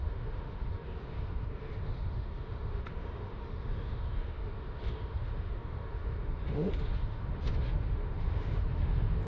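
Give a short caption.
Rumble of wind and motion on the microphone of a camera carried on a run along a lakeshore trail.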